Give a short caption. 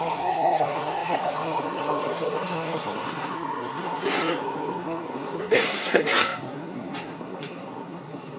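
Budapest Metro M4 train (Alstom Metropolis) braking into a station.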